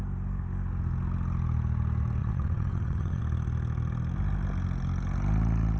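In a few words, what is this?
car engine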